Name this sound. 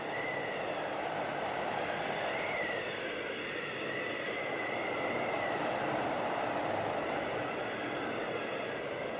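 wind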